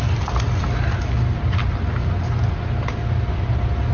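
A cat lapping pet milk from a bowl: a few faint, scattered licking clicks over a steady low rumble.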